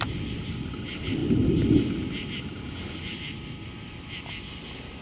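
Thunder rumbling: a clap's low rumble fades away, then a second, softer rumble swells about a second in and dies out. Crickets chirp steadily in pulses underneath.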